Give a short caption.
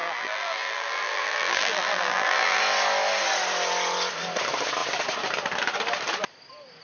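Rally cars driven hard along a tarmac stage, engines revving up and dropping through gear changes as they pass.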